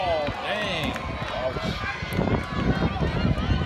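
Unintelligible voices calling out and chattering, with high-pitched shouts near the start and a low rumble underneath.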